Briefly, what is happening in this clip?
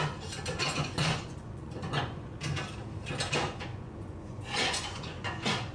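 Metal pots and pans clinking and clanking as they are handled and set down on a stovetop, a string of irregular knocks and rings.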